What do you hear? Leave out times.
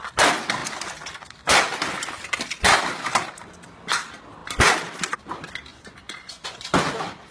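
Handheld power tool cutting into a scooter's body.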